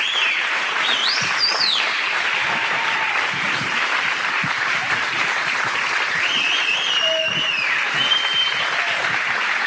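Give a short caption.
Studio audience applauding steadily as a guest walks on.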